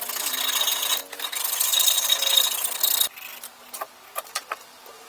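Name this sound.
file, drill press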